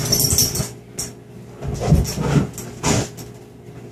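A pet dog in the background making short noises in a few separate bursts.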